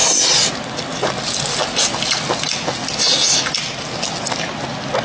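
Close-miked eating of spicy braised sheep intestine: wet chewing and biting with many small clicks. Plastic-gloved hands squelch as they tear the sauce-covered offal apart. The loudest wet bursts come at the start and near the end.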